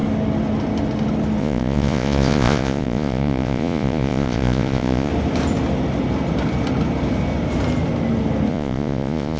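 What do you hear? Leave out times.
Scania bus's engine cooling fan and engine running, a loud steady drone heard inside the lower-deck cabin while the bus is moving.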